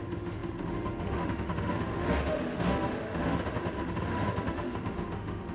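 PGO moped scooter's small engine running on a newly fitted spark plug, just after a kick start. It gets louder twice around the middle, as if revved briefly, then settles back to idle.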